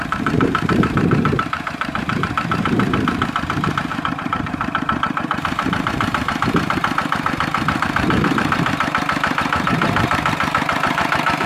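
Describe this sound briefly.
Kubota RT140 single-cylinder diesel engine of a two-wheel walking tractor running under load as it pulls a plow through rice-field soil, a rapid, steady chugging.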